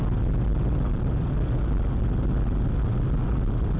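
Steady low rumble of a car's engine and road noise heard from inside the cabin through a dashcam microphone.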